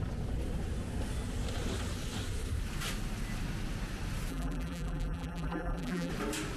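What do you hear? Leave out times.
Steady low rumble of a small restaurant's interior with a few sharp clinks and knocks.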